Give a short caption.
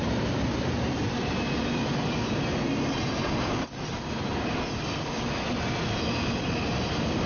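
Intermodal freight cars, double-stack container cars and trailer flatcars, rolling past at speed. Their steel wheels on the rails make a steady, loud rumble with faint high squealing tones over it.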